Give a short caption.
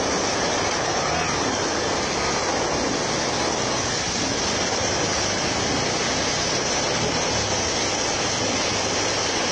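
Heavy rain falling in a steady downpour, an even hiss.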